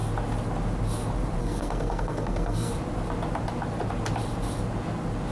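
Typing on a Mofii wireless keyboard with round, typewriter-style keycaps: quick runs of light key clicks, busiest about one and a half to two and a half seconds in.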